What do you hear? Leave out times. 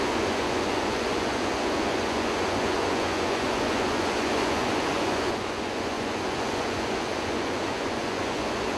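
Floodwater pouring through Kaw Dam's open spillway gates and churning below them.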